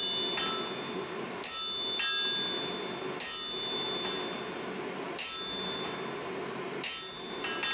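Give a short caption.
Sledgehammer blows on a handled top tool held against red-hot steel on an anvil.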